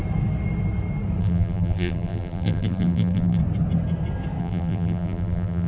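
Low, steady rumble inside a car's cabin from its idling engine, with a short laugh about two seconds in.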